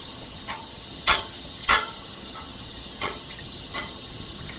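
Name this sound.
clicks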